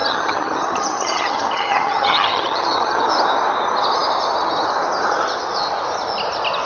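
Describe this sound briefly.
Small birds chattering and calling in quick, dense series throughout, over a steady background hiss.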